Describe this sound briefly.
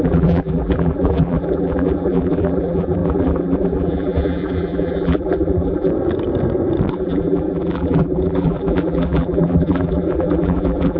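Road bicycle riding at speed: a steady rumble of tyres on the road with wind buffeting the microphone, broken by frequent sharp knocks and rattles.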